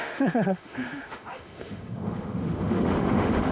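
A brief voice near the start, then wind buffeting the microphone, a steady rumble that grows louder from about one and a half seconds in.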